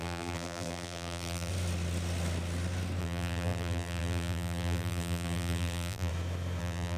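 Tracked forestry mulcher working under load: its engine drones steadily with a strong low hum while the rotor head grinds through brush, stumps and soil.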